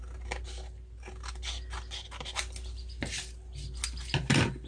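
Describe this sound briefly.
Scissors snipping through old book-page paper in a run of short, faint cuts, trimming off the excess edge.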